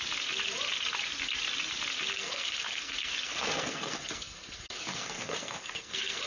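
Chicken pieces deep-frying in hot oil in a large iron kadai: a dense, steady crackling sizzle. It surges louder twice around the middle.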